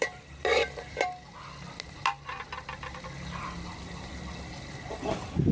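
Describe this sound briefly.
Metal ladle stirring star anise in hot oil, clicking and scraping against the side and bottom of a large metal pot, which rings briefly after each knock.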